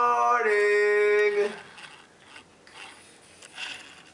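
A young girl's high voice calling out a long, drawn-out "good morning", held for about two seconds and ending less than two seconds in.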